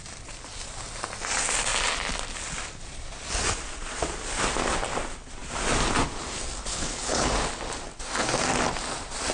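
Thick bubble wrap being pulled off a large cardboard box and bunched up: irregular crinkling and crackling that comes in uneven surges.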